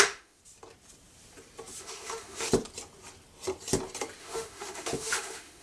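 Plastic lid being pressed down onto a 5-gallon plastic bucket: a loud snap right at the start, then a few scattered plastic knocks and clacks, over a faint steady hum.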